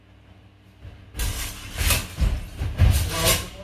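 A run of loud, hissing scuffs and rustles from sparring fencers moving close to the microphone, starting about one and a half seconds in and coming in four or five surges.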